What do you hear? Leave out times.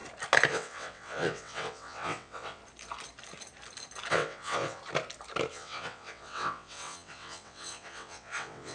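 Labrador retriever eating dry kibble from a glass bowl: crisp crunching and chewing in irregular clusters, with quieter stretches between.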